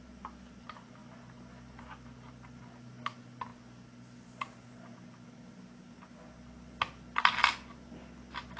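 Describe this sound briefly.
Small clicks and scrapes of a plastic pry tool working a coin-cell CMOS battery out of its clip on a mini PC's motherboard. The ticks are scattered.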